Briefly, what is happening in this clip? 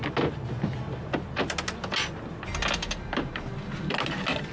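Scattered clicks, knocks and clatters of hands handling a sailboat's deck hardware: a cockpit locker latch and a winch handle at the winch. A steady low rumble runs underneath.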